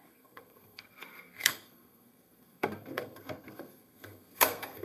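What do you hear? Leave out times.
Metal parts in a cryostat's cutting chamber being handled by hand: a string of irregular knocks, clicks and clatters as pieces are set down and shifted.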